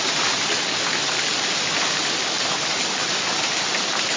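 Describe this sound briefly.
Heavy rain falling steadily in a downpour.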